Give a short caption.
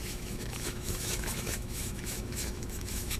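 Soft, quick rustling and flicking of a stack of Panini Luminance football trading cards as they are slid off the pile one by one in the hands, card rubbing against card.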